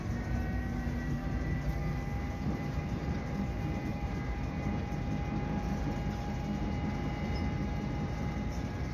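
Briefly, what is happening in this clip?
LAZ E183A1 trolleybus accelerating.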